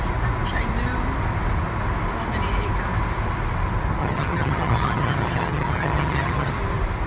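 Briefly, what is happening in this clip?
Steady road noise heard from inside a moving car: a low rumble of tyres and engine under a faint steady whine.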